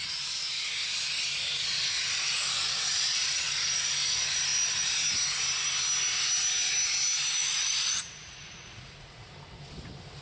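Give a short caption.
Shay geared steam locomotive.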